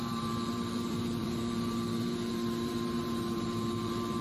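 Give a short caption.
Hydraulic power unit of a scrap metal baler, its electric motor and pump running with a steady hum made of several held tones.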